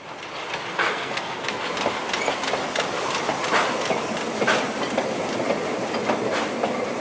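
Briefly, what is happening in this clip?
Wagons of a narrow-gauge steam freight train rolling past, their wheels clicking and knocking over rail joints in an uneven clickety-clack.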